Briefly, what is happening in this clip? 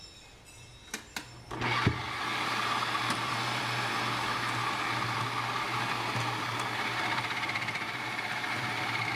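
Electric food processor starting up after a few clicks and running steadily with a constant hum, its slicing disc cutting potatoes into thin slices.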